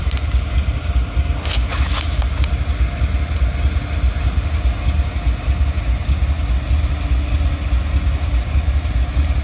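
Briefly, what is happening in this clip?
Diesel locomotives rumbling low and steady as Illinois Central SD70 units switch slowly through the yard, with wind buffeting the microphone.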